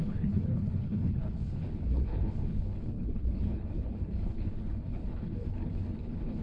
Ji'an Township, Hualien County - Accident
This paragraph recording process, Train butt process occurs, Train Parking, Binaural recordings, Zoom H4n+ Soundman OKM II